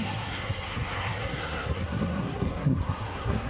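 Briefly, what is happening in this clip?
Small electric radio-controlled helicopter (Blade 400) flying, its motor and rotors giving a steady whine whose pitch shifts slightly.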